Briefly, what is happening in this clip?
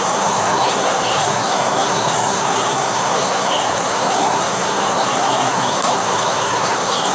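Field ambience dominated by a steady insect drone.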